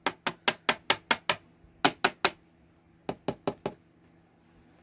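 A vacuum cleaner filter being tapped against a hard surface to knock the fine dust out of it. The sharp knocks come in quick runs of several and stop about three and a half seconds in.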